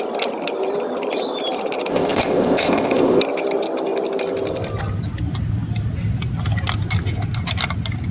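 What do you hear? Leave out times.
Scattered sharp clinks and clicks from wheel hardware being handled: a lug wrench on the lug nuts and the center cap being fitted to an alloy wheel hub. Steady background noise runs under them.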